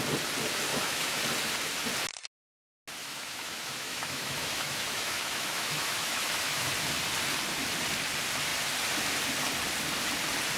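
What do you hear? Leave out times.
Heavy rain pouring steadily.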